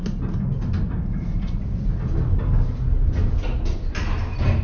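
Passenger elevator's sliding doors closing, with clicks and knocks over a steady low rumble from the car, and a louder rushing shuffle near the end.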